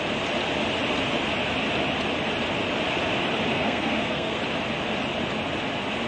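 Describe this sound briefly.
Torrential rain pouring down steadily in a thunderstorm, an even, unbroken rush.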